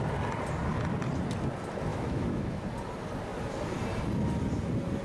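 Steady low rumble of a car on the move, heard from inside the cabin: road and engine noise with no break.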